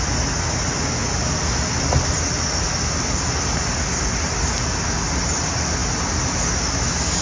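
Steady faint hiss with a low hum underneath: room tone. There is one small click about one and a half seconds in.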